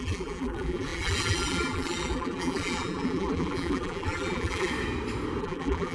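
Double-stack intermodal freight train's loaded well cars rolling past: a steady rumble of steel wheels on rail, with faint wheel squeal now and then.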